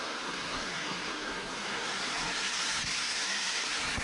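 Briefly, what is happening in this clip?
Waterfall and stream water rushing steadily.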